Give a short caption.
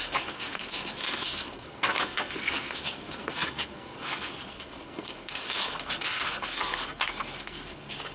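Stiff printed paper from an origami craft book rustling and crinkling as it is handled, unfolded and creased by hand, with frequent short crackles throughout.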